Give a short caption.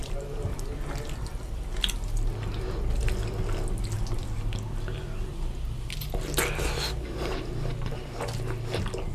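Wet squishing and small sticky clicks of a hand mixing rice into runny fish curry on a steel plate.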